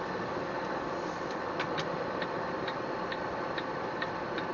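Turn-signal indicator of an Iveco Stralis truck ticking in the cab, switched on about two seconds in and clicking evenly about twice a second, over a steady hum of the running truck.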